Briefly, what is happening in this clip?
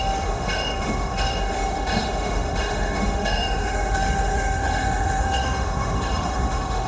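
Railroad grade-crossing bells ringing in a steady, even repeat while a BNSF freight led by EMD GP39-2 and GP38-2 diesel locomotives rolls through the crossing.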